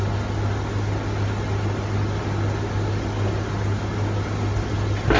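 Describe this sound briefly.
Steady low hum with hiss, like room tone with an appliance running.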